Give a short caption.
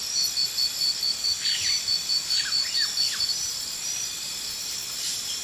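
Insects calling in high, steadily pulsing trains that swell and fade, with a few short bird chirps.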